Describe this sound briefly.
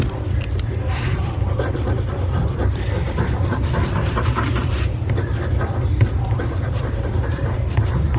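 Mechanical pencil writing on spiral-notebook paper: faint, irregular scratching strokes over a steady low hum.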